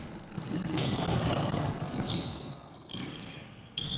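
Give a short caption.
Futsal ball being kicked and bouncing on a sports-hall floor during play.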